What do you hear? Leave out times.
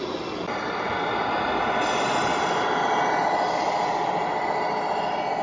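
Steady din of radio-controlled model trucks running, their motors and gearboxes whining, over crowd murmur echoing in a sports hall.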